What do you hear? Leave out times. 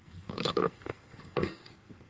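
Two dwarf hamsters scuffling in a fight inside a cardboard box, their claws scrabbling and scraping on the cardboard.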